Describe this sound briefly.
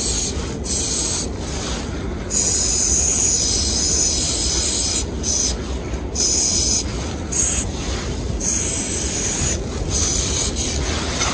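Aerosol spray paint can hissing in repeated bursts of varying length, with short breaks as the nozzle is released between strokes, over a steady low rumble.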